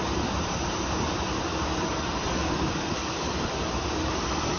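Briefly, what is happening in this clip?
Jet airliner engines running as the aircraft taxi, a steady loud rush with a thin high whine over it.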